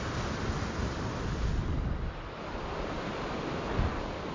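Ocean surf breaking and washing over rocks, a steady rush with heavier surges about two and four seconds in, and wind buffeting the microphone.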